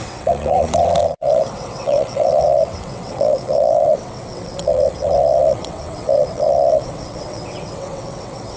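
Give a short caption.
Spotted doves cooing in a long run of repeated short phrases, one after another.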